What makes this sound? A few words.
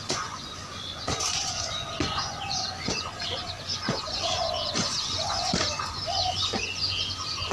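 hoe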